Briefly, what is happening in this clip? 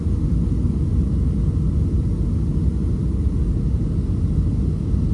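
Steady low rumble inside the cabin of a Boeing 737-500 on landing approach: its CFM56-3 engines and the rushing air, with a faint steady hum above it.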